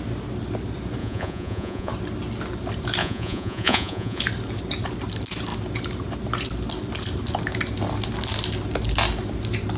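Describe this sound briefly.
A child chewing and biting juicy orange segments.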